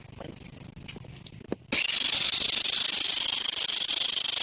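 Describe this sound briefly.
Handheld electric circular saw cutting a sheet along a straight guide rail: a steady high whine with hiss.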